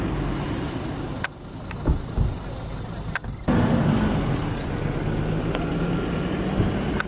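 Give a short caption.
Outdoor background of a running motor vehicle engine's low, steady hum with faint voices, broken by a few sharp clicks.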